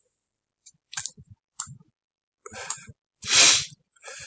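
A man breathing in audibly, a sigh-like breath about three and a half seconds in, with a few soft clicks scattered before it.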